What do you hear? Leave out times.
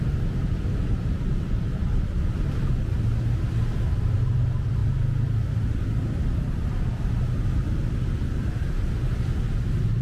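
City road traffic.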